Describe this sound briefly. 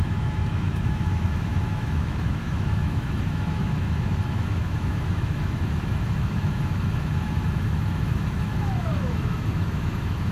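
Steady low cabin rumble of a Boeing 787-8 Dreamliner climbing after takeoff.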